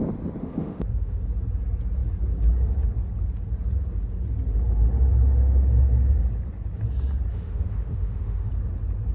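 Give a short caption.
Icebreaker Taymyr's bow crushing and grinding through pack ice.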